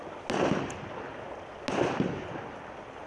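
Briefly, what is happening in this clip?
A 25-shot, 0.8-inch straight firework cake firing shot after shot.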